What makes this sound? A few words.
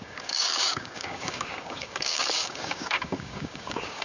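fishing reel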